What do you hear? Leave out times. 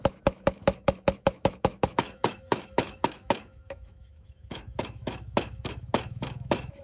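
Cleaver mincing meat on a wooden cutting board.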